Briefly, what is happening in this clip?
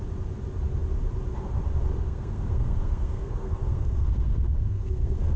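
Running noise inside the cabin of a Seibu 001 series Laview limited express train at speed.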